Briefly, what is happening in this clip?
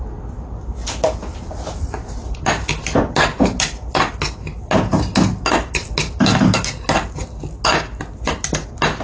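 Metal spoon clinking and scraping against a small ceramic bowl while stirring a thick seasoning paste.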